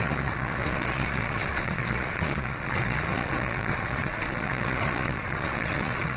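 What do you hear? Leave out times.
Steady running noise of an R160B subway car heard from inside as it travels at speed.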